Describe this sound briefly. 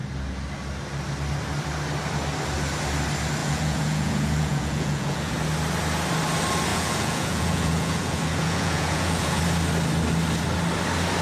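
Limited Express Hida diesel multiple unit pulling out of a station and passing close by.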